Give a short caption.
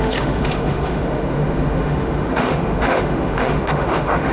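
Close-up mouth sounds of eating by hand: chewing and lip-smacking on pork curry and rice, many short wet clicks, over a steady low background hum.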